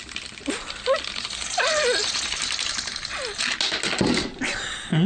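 A metal house key prying and scraping at the crown cap of a glass Coke bottle, with the keys on the ring rattling: a run of quick clicks and scrapes, and a sharper click about three and a half seconds in.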